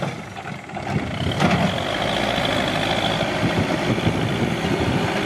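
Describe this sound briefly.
Escorts backhoe loader's diesel engine working as the front bucket pushes and levels loose soil.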